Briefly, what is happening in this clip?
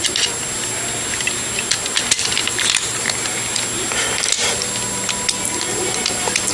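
Small metal parts clicking and tapping at irregular moments as a trigger-guard lock attachment is handled and fitted onto the other side of a pistol's trigger guard.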